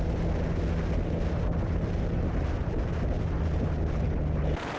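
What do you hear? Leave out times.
Wind rushing past a moving motorcycle, with the steady drone of the Benelli TNT 300's parallel-twin engine underneath.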